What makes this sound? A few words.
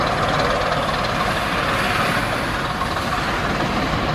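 diesel locomotive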